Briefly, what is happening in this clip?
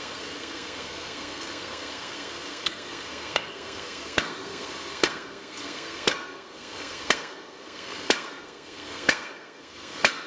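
Sledgehammer blows on a hot-steel drift, driving it through a glowing block to open the hardy hole of a striking anvil.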